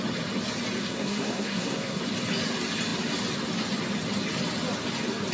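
Food sizzling in a hot wok as it is stir-fried, a steady hiss over a constant low hum.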